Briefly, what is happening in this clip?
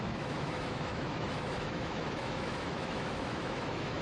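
Steady rushing of churned water in the stern wake and propeller wash of a 1999 Carver 504 motor yacht under way, with its engines running underneath.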